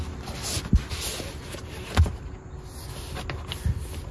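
Handling noises of a car seat being worked against a cloth-wrapped step ladder: a dull knock about a second in, a louder knock a little after two seconds, then a few faint clicks near the end.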